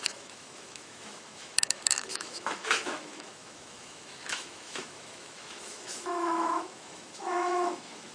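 Domestic cat meowing twice near the end, two even calls about half a second each, after a few light clicks and a brief rustle.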